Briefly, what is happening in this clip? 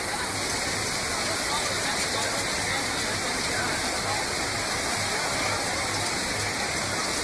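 Heavy, wind-driven storm rain pouring down steadily, a loud, even hiss with no break.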